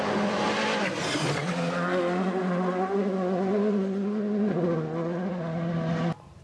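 Škoda Fabia Rally2 Evo's turbocharged 1.6-litre four-cylinder rally engine held at high revs as the car is driven flat out through gravel corners, in a few short segments whose pitch steps up and down. The sound cuts off suddenly near the end.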